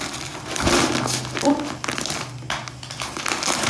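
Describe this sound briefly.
Plastic bag of potting soil crinkling and rustling in irregular bursts as it is handled and tipped, with soil spilling out of it.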